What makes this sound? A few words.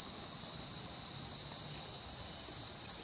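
insects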